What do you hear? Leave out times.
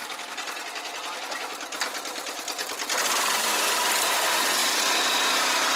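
Pesticide sprayer's small engine and spray pump running steadily with a fast, even beat.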